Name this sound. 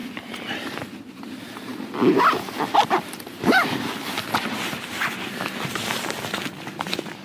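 footsteps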